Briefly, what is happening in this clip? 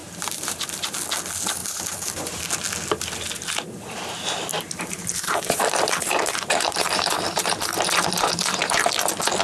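Close-miked chewing and swallowing of soft chocolate crepe cake with cream: wet, sticky mouth sounds and lip smacks that go on without a break.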